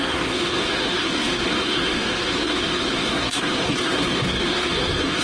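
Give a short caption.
Wire stripper snipping through the insulation of 14-gauge solid copper wire.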